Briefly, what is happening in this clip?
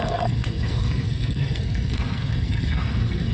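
Water boiling.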